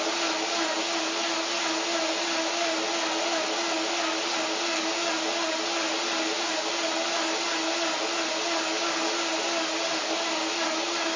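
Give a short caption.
Countertop jug blender running at high speed, blending unsoaked peanuts with banana, spices and water into a curry peanut cream. The motor holds one steady, loud pitch throughout.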